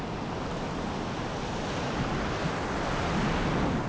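Ocean surf washing around the shallows at the water's edge, a steady rushing wash that swells a little near the end, with wind buffeting the microphone.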